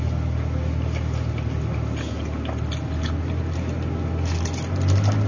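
A man chewing a mouthful of roti canai, with faint scattered mouth clicks, over a steady low hum.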